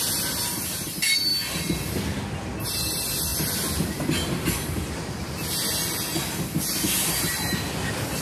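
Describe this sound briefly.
Freight train rolling through, cars clattering over the rails with steel wheels squealing in high-pitched whines as it crosses over onto another track. Wind buffets the microphone throughout.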